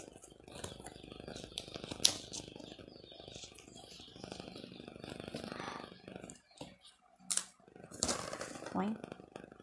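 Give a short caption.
Wrapping paper and tape crinkling and a cardboard gift box being handled as it is unwrapped: scattered small crackles and clicks.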